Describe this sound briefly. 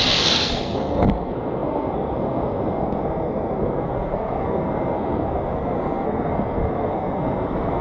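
Whitewater rapids rushing loudly and steadily, heard close up from a kayak on a class 4 creek.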